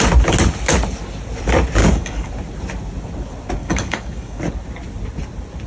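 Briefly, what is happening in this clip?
Sphynx cat clawing a round corrugated cardboard scratcher.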